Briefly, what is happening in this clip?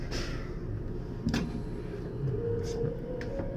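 JR West 521 series electric train pulling away from a station: after a steady standing hum with a few clicks.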